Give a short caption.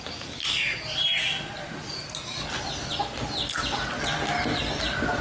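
Chickens clucking and chirping in the background.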